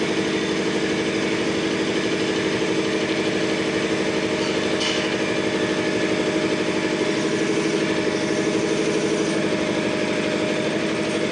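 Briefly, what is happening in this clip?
Maruti 7.5 hp belt-driven piston air compressor on a 500-litre tank, its electric motor driving the finned V-type pump and running at a steady, even hum.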